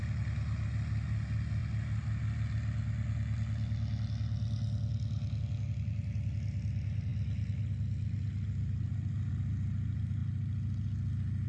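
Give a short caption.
Yak-52's nine-cylinder radial engine running on the ground, a steady low drone.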